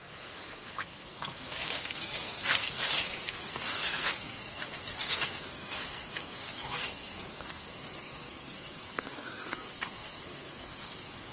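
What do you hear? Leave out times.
Steady, high-pitched chorus of insects.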